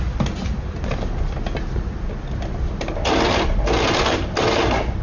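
Household electric sewing machine stitching in several short spells, starting about three seconds in, after a few soft clicks of fabric being handled at the machine.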